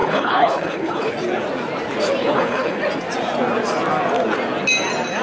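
Crowd chatter: many overlapping voices talking at once in a large hall. Near the end, a brief high ring cuts through.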